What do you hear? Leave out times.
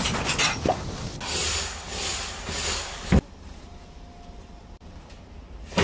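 Gritty scraping and clattering of demolition rubble being shovelled.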